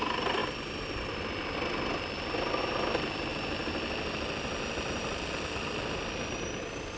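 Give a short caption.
Corded Skil 7.5-amp reciprocating saw with a Milwaukee nail-embedded wood blade cutting through the nails that hold pallet boards to the stringer. Its motor whine rises and falls with the trigger.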